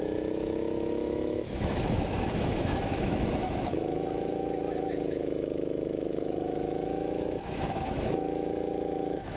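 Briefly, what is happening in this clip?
Go-kart engine heard from the driver's seat while lapping a track.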